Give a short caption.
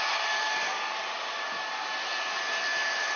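Handheld hair dryer running steadily at full blow, its airflow with a high motor whine on top, as short hair is dried.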